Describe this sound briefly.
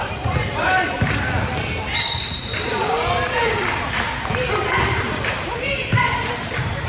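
A basketball dribbling and bouncing on a gym floor amid spectators' chatter, echoing in a large hall. Four short, shrill tones are spread through it.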